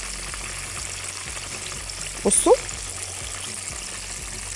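Breaded chicken cutlets deep-frying in a pan of hot oil: a steady sizzle.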